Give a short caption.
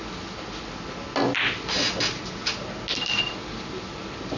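Billiard balls on a keglebillard table clicking and knocking in a shot.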